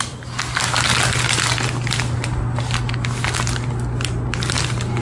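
Foil sandwich wrapping paper crinkling as it is handled, a run of crisp crackles. Just before the end a stand mixer's motor starts running.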